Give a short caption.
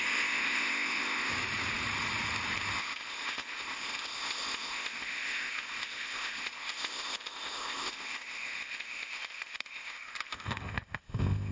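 Wind rushing hard over a helmet-mounted action camera in wingsuit freefall.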